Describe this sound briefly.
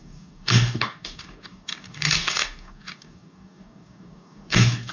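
Black plastic toy rifle being worked and fired.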